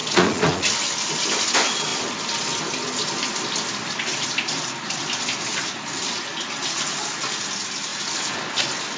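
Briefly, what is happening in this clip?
Water running from a sink's faucet hose over a trumpet conch being rinsed in a stainless steel sink, a steady splashing hiss.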